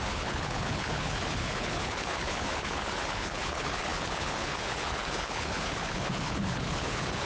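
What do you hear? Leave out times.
Heavy rain falling steadily on banana leaves and palm fronds, a dense even hiss. Several low rumbles come and go underneath it.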